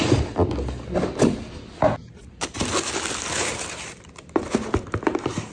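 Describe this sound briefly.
A cardboard box being opened by hand, with sharp knocks and scraping from the lid and flaps.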